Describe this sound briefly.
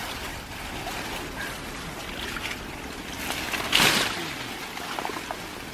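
Shallow water sloshing and trickling as a fine mesh net is hauled through water hyacinth.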